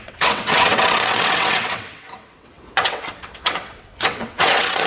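Cordless electric ratchet running in bursts, spinning down frame-bracket bolts: two long runs of about a second and a half, with a few short blips between them.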